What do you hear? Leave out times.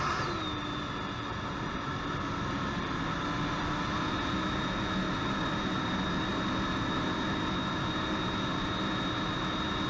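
Freewing T-45 Goshawk's 90mm electric ducted fan, heard from on board the flying model with airflow rushing past.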